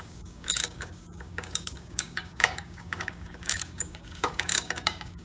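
Socket wrench ratcheting and clinking in short, irregular clicks as the carburettor's mounting bolts are snugged down a little at a time, squeezing the gasket against the plastic intake spacer.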